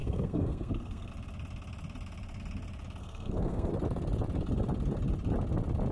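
Tractor engine running steadily at idle. About three and a half seconds in it grows louder and rougher.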